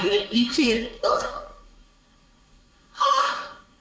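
A woman's excited wordless vocal reactions: a string of voiced exclamations for about the first second and a half, then a short breathy cry with falling pitch, like a gasp or sigh, about three seconds in.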